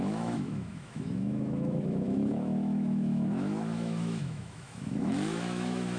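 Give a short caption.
ATV engine revved hard and let off over and over.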